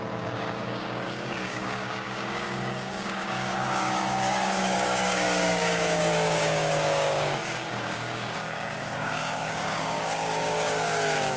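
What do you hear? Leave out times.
Supercharged race boat engines running flat out as the boats pass at speed.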